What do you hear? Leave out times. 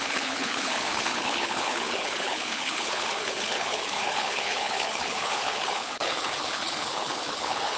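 Dong Cheng DMQ65 corded jigsaw running steadily as it cuts through a wooden board.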